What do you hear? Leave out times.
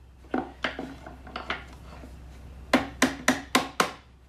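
Mallet tapping maple spindles into their sockets in a Windsor chair seat during a dry fit.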